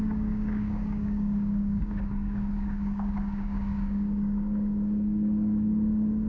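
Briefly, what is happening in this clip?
Straight-piped 5.8-litre V12 of a 2002 Mercedes S600 driving.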